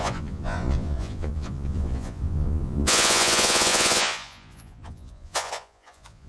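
Suppressed LaRue SUURG 5.56 mm rifle firing one full-auto burst of about a second, a rapid, even string of shots, starting about two and a half seconds in. A few scattered clicks come before it.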